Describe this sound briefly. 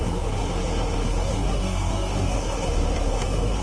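Jeep TJ's engine running as it drives over snow, a steady low rumble.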